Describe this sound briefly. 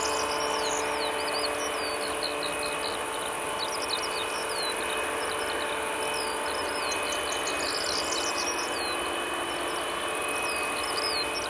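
Steady hum and faint whine of a Boeing 757-300's jet engines at taxi power, under a constant chatter of small birds chirping.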